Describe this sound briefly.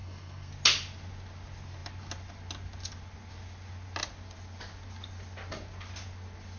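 Small screwdriver clicking and scraping on screws in a laptop's plastic bottom cover as they are backed out.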